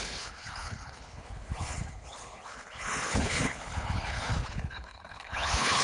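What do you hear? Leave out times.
Arrma Senton 3S BLX RC truck driving across grass.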